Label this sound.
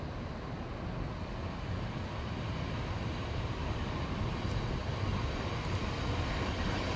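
diesel train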